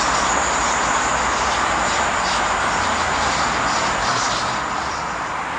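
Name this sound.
electric train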